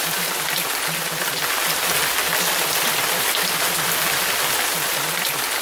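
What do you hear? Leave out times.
Steady rain, an even hiss with scattered light ticks of single drops.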